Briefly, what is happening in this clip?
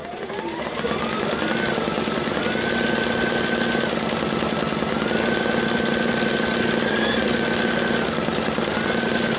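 Brother Luminaire embroidery machine stitching an applique placement line. A few clicks as it starts.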